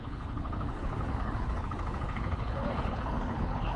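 Honda CBR 250R's single-cylinder engine running as the motorcycle rides slowly through dense city traffic, mixed with the steady noise of the vehicles around it.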